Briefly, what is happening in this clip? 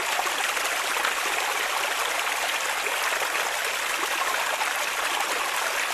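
Small rocky stream running over boulders in little cascades: a steady, even rush and splash of water, bright rather than deep, with no change over time.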